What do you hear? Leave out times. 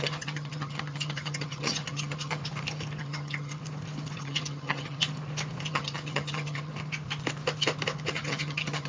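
People eating: chewing, with many small irregular clicks and scratches of utensils against bowls, over a steady low hum.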